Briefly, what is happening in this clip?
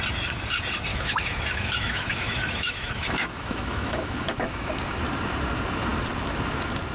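Chopsticks stirring and clinking in a small aluminium camping pot.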